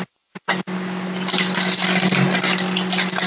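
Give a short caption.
Foil wrapper of an Upper Deck hockey card pack crinkling as it is torn open and emptied by hand, with the cards rustling.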